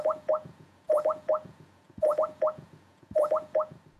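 Video-call ringing tone: groups of three quick, short notes at the same pitch, each starting with a brief upward blip, repeated four times about once a second.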